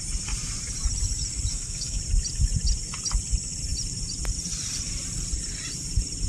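Steady high-pitched insect chorus with a fast, even pulsing trill, over a few short chirps and faint low knocks.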